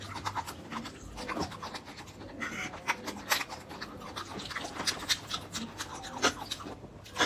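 Close-miked eating sounds: wet chewing and mouth smacks with irregular sticky clicks as a mouthful of sauced food is chewed.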